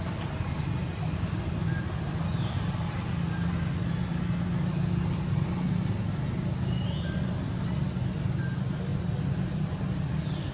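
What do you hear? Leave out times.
Steady low engine rumble of a motor vehicle running, unchanging throughout, with a few faint short bird chirps above it.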